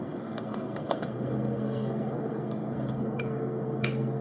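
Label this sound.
spoon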